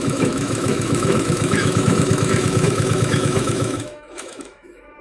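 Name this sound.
sewing machine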